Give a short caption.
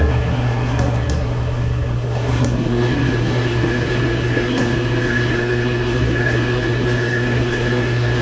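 Steady workshop machine hum with scattered light metallic clicks as a 10-32 tap is turned by hand into the rivet holes of a steel clutch drum.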